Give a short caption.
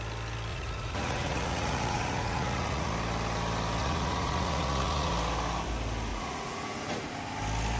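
Tractor diesel engine working hard under load as its rear wheels spin in deep mud.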